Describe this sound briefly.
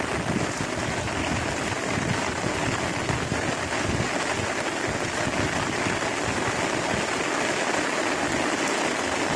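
Steady rain falling on pond water.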